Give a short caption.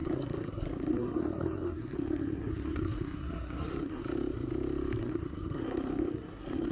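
Dirt bike engine revving up and dropping back again and again as the throttle is opened and closed, ridden fast along a muddy trail, with the clatter of the bike over rough ground.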